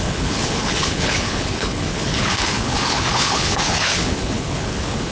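Soft rustling of paperback book pages being leafed through, with a light click just before.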